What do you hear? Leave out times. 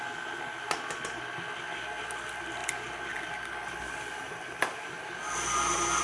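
KitchenAid stand mixer running, its motor whining steadily as the flat beater works an egg into hot choux paste.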